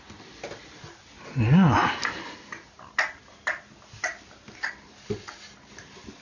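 A short voiced cry or exclamation, pitch rising then falling, about one and a half seconds in and the loudest sound. After it come a series of light taps about twice a second: a baby's hands and knees patting the wooden stair treads and mats as he crawls up the stairs.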